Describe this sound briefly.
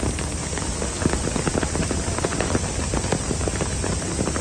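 Steady rain falling, a dense patter of many small drop hits.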